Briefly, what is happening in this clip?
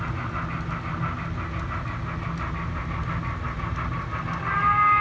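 HO-scale model steam locomotive with onboard sound running, giving fast, even steam chuffs over a low rumble.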